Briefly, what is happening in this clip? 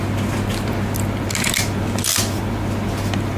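Leica MP rangefinder's mechanical cloth focal-plane shutter and controls clicking: a few light clicks.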